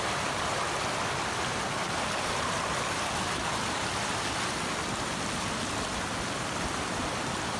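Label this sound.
waterfall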